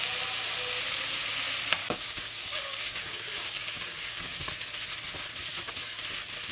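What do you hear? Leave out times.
Diced chicken and onion sizzling steadily in oil in a nonstick frying pan.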